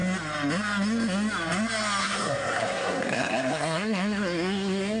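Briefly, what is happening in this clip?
Yamaha YZ125 125cc single-cylinder two-stroke dirt bike engine with a Pro Circuit exhaust revving hard, its pitch climbing and dropping again and again as the throttle is opened and closed.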